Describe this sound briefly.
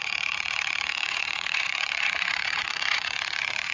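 Small electric gear motors of toy RC vehicles whirring steadily under load.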